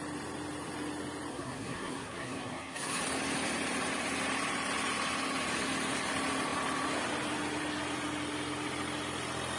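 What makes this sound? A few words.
engine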